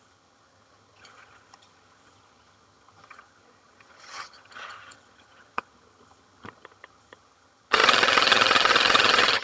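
Airsoft rifle firing full-auto, close to the microphone: a rapid rattle of about a second and a half, then a short half-second burst, with light handling noise before.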